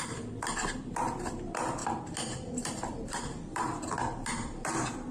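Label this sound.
spatula chopping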